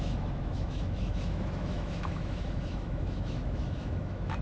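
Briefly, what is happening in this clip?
A steady low drone with a rushing wash of noise aboard a sailboat under way.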